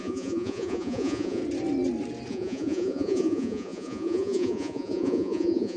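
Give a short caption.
A flock of domestic pigeons cooing continuously, many low, warbling coos overlapping, with scattered sharp clicks among them.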